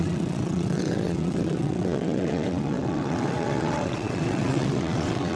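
Engine of an old open-top Jeep running steadily as it crawls through deep mud, with a rise in pitch near the end.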